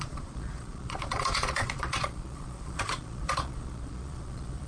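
Computer keyboard typing: a quick run of key clicks about one and a half seconds in, then two more single keystrokes about a second later.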